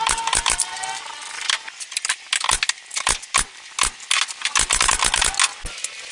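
A string of sharp, irregular clicks and knocks, bunching into a quick run about five seconds in.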